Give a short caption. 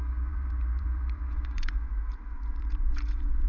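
Wind buffeting the microphone in a snowstorm, a heavy steady rumble, with scattered short, faint, high-pitched sounds over it.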